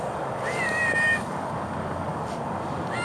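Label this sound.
cat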